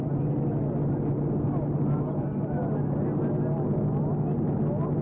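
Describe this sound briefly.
Coach bus engine droning steadily, heard from inside the moving bus; its pitch shifts slightly a few times.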